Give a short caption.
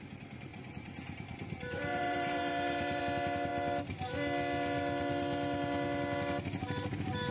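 DF7G-C diesel-electric locomotive approaching and sounding its multi-tone horn in four blasts, long, long, short, long: the road-crossing warning signal.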